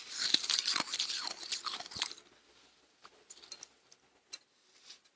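Soft crunching of freezer frost being chewed, dense and crackly for about two seconds, then thinning to scattered small crackles.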